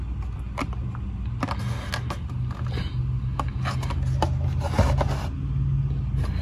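Hot Wheels blister-card packages being handled and swapped in the hand: scattered soft clicks, rubs and scrapes of cardboard and plastic blister, over a low steady hum.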